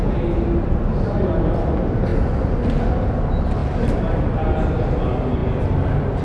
neoscenes: Nordic Film Fest reception